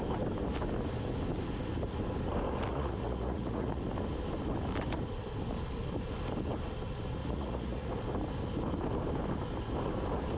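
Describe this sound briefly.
Wind rushing over the microphone of a road bike coasting downhill at about 23 mph: a loud, deep, steady rumble with a few faint ticks.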